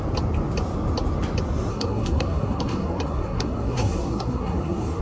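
Car driving slowly: steady engine and tyre noise heard from inside the cabin, with faint scattered light ticks.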